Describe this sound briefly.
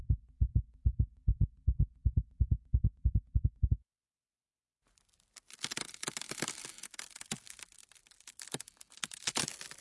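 Heartbeat.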